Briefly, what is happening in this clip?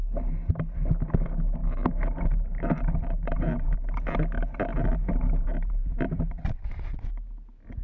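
Dirt bike engine running at low revs on a steep, rocky downhill, with frequent knocks and rattles as the bike jolts over loose rocks.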